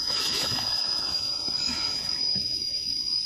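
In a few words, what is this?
insect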